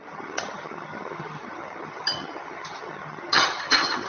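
A utensil clinking against glassware: a few scattered clinks, then a louder cluster of three or four near the end, over a steady background hiss.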